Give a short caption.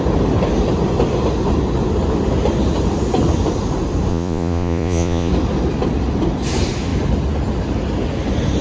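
New York City 6 train subway cars running on elevated track and along the station platform: a steady rumble of wheels on rail with clacking over the joints and a few short squeals.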